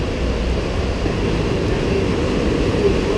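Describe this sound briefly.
Steady low rumble of beach ambience, breaking surf with wind on the microphone.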